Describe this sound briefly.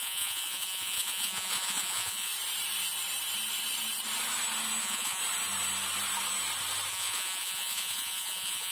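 Handheld electric angle grinder running with its disc against a metal rod, a steady high whine over a harsh grinding hiss.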